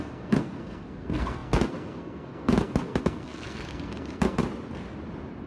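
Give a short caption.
Aerial fireworks display.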